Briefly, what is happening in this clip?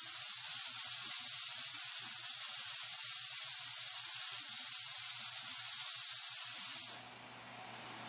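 Paint spray gun hissing in bursts as silver metallic basecoat is sprayed on as a blend coat. There are several short passes.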